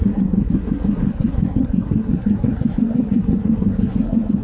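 A fishing boat's engine running steadily, an even rapid chugging of about eight beats a second.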